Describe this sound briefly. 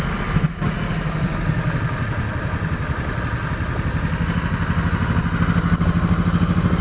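Chopper motorcycle engine running steadily under way.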